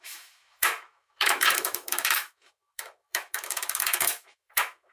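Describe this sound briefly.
Small neodymium magnetic balls clicking and snapping together as rows of them are pressed into a flat panel, in short rattling bursts of clicks with brief silent gaps between them.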